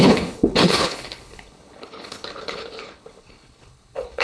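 Kitchen food-prep handling sounds: a loud rustle at the start, then faint crinkling. Near the end come two quick shakes of a salt shaker over a bowl of cream of rice.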